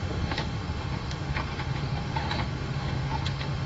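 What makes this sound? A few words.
motor gears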